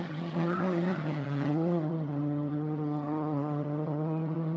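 Hillclimb race car at speed, its engine held at high revs with a steady, slightly wavering pitch. Tyre squeal comes over the engine in the first couple of seconds.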